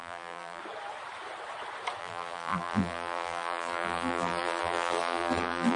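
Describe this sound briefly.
Kayak paddling through a shallow riffle.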